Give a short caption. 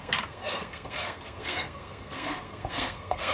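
Heavy Chinese cleaver chopping cooked chicken on a thick round wooden chopping block.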